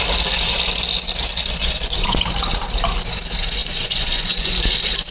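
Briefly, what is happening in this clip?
Water from a drinking-water faucet pouring into a plastic cup and filling it, over a low steady hum.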